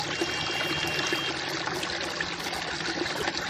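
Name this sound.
hiss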